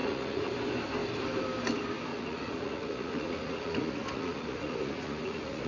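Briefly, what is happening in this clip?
Steady mechanical hum with a few light metal clicks and taps from the boring tool and wrench being handled on the crankcase.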